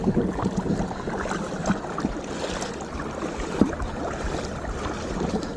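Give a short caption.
Shallow seawater lapping and splashing close to a camera held just above the surface, with wind on the microphone.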